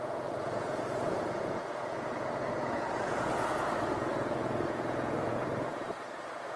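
Motor scooter running along a busy street, heard from the rider's seat: a steady mix of its engine and road noise with other traffic around, and a brief hiss about three seconds in.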